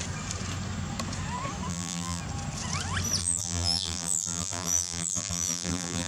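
A quick run of about six short, high-pitched squeaky chirps about halfway through, over a faint steady outdoor background.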